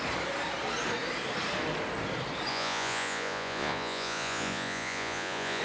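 Electric 1/10-scale short course RC trucks racing on an indoor track: high-pitched motor whines rising and falling over a steady wash of hall noise.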